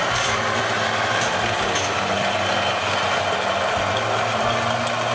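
Niche Zero coffee grinder running steadily, its motor humming as it grinds a single dose of espresso beans.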